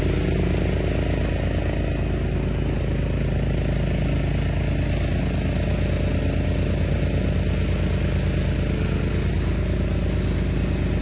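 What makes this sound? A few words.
lawn mower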